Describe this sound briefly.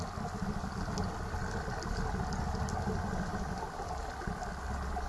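Underwater scuba ambience: a steady low rumble of regulator breathing and exhaust bubbles, with scattered faint clicks.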